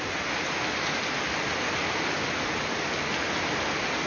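Heavy rain pouring steadily onto corrugated metal roofs and running off their eaves.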